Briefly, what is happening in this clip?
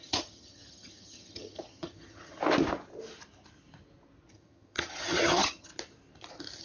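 Cardboard shipping box being handled and its tape slit and torn open with a box cutter.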